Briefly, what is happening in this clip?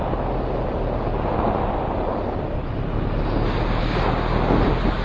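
Paramotor's backpack engine and propeller running steadily in flight, its low drone under heavy wind rush on the microphone.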